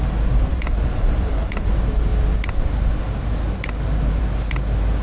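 Computer mouse clicking, six sharp clicks about a second apart, over a steady low hum.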